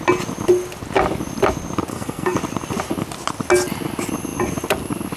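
Wooden spatula stirring a thick fried masala in a nonstick frying pan: irregular scrapes and light knocks of the spatula against the pan.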